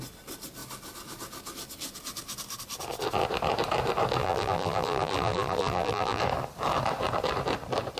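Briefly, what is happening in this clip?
A brush scrubbing cold bluing solution over the cleaned iron parts of an antique padlock, making rapid scratchy rubbing.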